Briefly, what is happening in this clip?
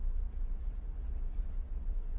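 Felt-tip marker scratching on paper as a line of handwriting is written, in short irregular strokes, over a steady low hum.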